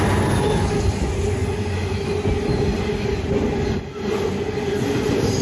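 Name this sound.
freight train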